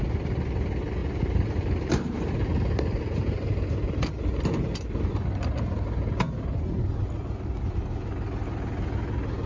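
Mahindra tractor's diesel engine idling steadily, with a few sharp clicks over it.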